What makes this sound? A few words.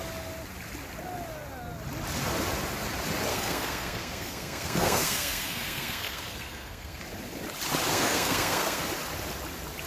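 ocean waves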